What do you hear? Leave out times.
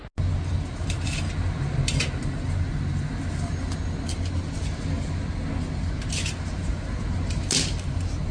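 Sharp cracks and crackles of a dried fruit's brittle shell being broken and picked apart by hand over a steel bowl.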